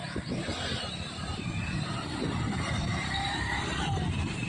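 Motorcycle engines running as the bikes pull away and ride along the road.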